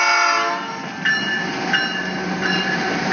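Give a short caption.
Diesel freight locomotive's horn: a short blast.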